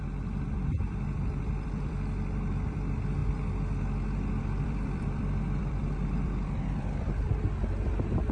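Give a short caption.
Diesel engine of a Nemek 510TS tracked well-drilling rig running steadily while the hydraulic drill mast is raised.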